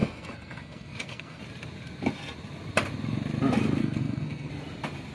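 Terracotta roof tiles knocking and clinking as they are handled and set in place on the roof battens, a few separate sharp knocks. About halfway through, a low engine hum comes in behind them and carries on.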